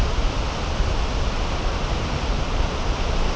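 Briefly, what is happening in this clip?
Small Great Lakes waves breaking and washing in, with gusty wind buffeting the microphone in a heavy low rumble.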